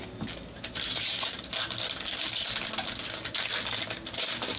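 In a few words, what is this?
card pack wrapper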